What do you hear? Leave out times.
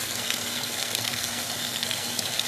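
A steady rushing noise, even from start to finish, with a low steady hum beneath it.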